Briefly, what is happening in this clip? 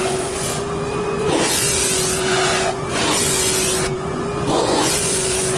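Vacuum cleaner running with a steady hum whose pitch dips and recovers as its nozzle is drawn along a cat's fur.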